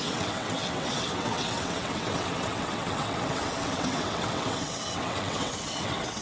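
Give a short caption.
Belt-driven wood lathe running steadily, with a hand gouge cutting into the spinning wooden spindle.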